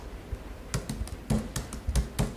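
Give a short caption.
Laptop keyboard typing: scattered, irregular keystrokes with pauses between them. A short sound with a fading ring comes just as it starts.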